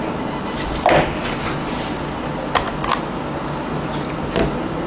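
A CPU's clear plastic clamshell tray and paper leaflet handled: a few short clicks and taps, the loudest about a second in.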